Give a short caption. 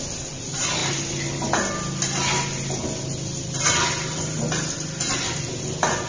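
Battered tempeh (mendoan) sizzling in hot oil in a steel wok, with a slotted metal spatula clinking and scraping against the wok at irregular moments as the pieces are turned.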